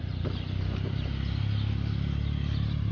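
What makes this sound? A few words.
wind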